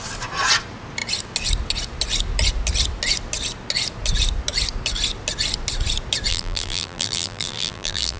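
A large knife sawing back and forth through a blue catfish during filleting, a rapid train of rasping strokes about four a second.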